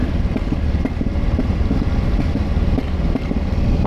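Motorcycle engine running at low road speed as the bike rides along, a steady low rumble.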